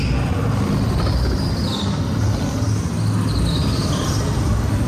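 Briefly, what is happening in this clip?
Onboard sound of a go-kart at racing speed: a steady low rumble from the kart and its tyres on the smooth floor.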